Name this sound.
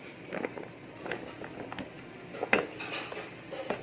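knocks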